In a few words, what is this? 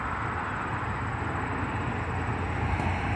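jet engine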